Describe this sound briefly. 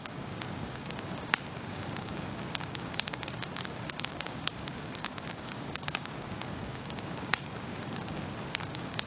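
Fire crackling: a faint, steady hiss with frequent, irregular sharp pops and snaps.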